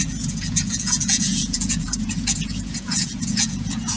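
A pen writing on paper by hand: a run of quick, faint scratching strokes as a few words are written out.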